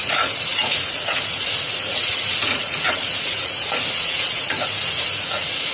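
Chopped onions and spices frying in a pan with a steady sizzle, while a metal spatula stirs and scrapes through them, knocking against the pan every second or so.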